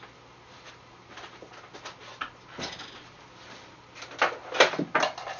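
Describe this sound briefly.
Things being handled and moved about on a desk: scattered light knocks, clicks and rustles.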